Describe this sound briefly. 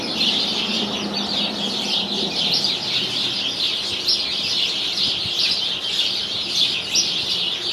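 A flock of house sparrows chirping constantly, many birds calling over one another in a dense, unbroken chatter.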